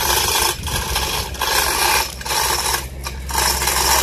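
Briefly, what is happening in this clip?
Hand ratchet being worked stroke by stroke to tighten a line pulling on the tree.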